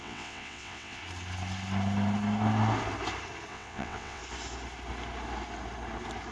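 A motor vehicle's engine hum swells and fades about one and a half to two and a half seconds in, over a steady low rumble of traffic.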